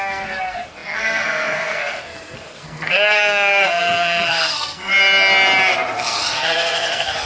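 A voice drawing out a string of long pitched notes, about half a dozen of them, each held for about a second with short breaks between.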